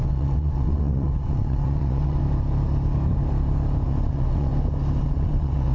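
Quad bike engine running steadily while the bike rides along on sand, with a constant low hum.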